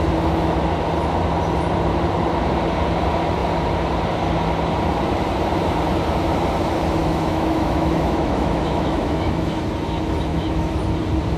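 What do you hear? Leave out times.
Tobu 9000 series electric train heard from inside the car while running through a subway tunnel: a loud, steady rumble of wheels and motors.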